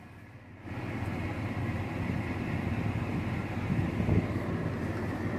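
A road vehicle moving off about half a second in, then running steadily, its engine hum and tyre noise on the sandy dirt road carrying on to the end.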